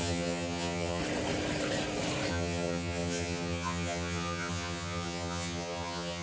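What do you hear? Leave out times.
Aquarium aeration and filter running: steady bubbling and trickling water with a faint low hum under it.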